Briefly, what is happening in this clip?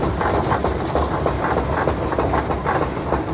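Steam traction engine under way.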